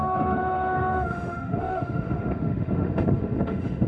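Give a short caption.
Train rolling along the track, with rail-joint clicks over a steady rumble, heard from the rear carriage.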